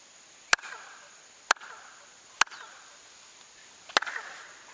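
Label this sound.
hand clap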